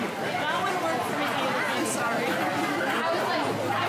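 Background chatter of several people talking at once, with no clear words.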